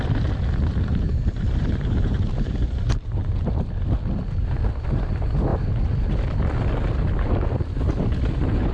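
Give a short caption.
Heavy wind buffeting a chest-mounted camera's microphone during a fast mountain bike descent, over the steady rumble of tyres on a loose, dusty dirt trail.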